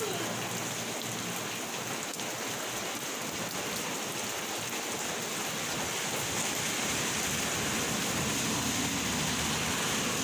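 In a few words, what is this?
rain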